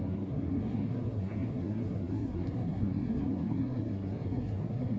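Steady cabin noise of a jet airliner in flight, heard from a window seat over the wing: a constant low roar of engines and airflow with a faint steady hum on top.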